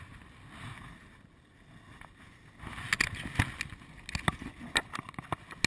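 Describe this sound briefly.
Close handling noise as a caught brown trout is held in bare hands at the stream bank: a steady hiss.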